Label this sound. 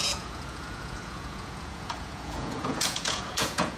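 receipt printer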